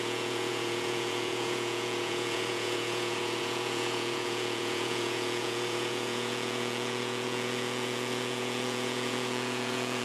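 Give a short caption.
Pickup truck engine held at high revs through a long stationary burnout, the rear tyres spinning on pavement under a steady hiss.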